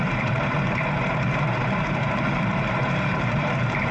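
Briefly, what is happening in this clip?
Steady, loud rushing noise of a bike ride picked up by an action camera's microphone: wind over the microphone mixed with the bike's running noise, unchanging throughout.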